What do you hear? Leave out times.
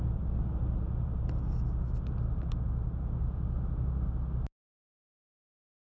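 Semi truck cruising on the highway, heard inside the cab.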